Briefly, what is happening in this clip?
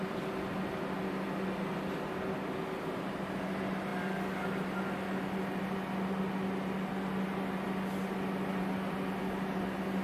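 R62 subway train on the 3 line pulling into an elevated station: the wheels rumble over the track.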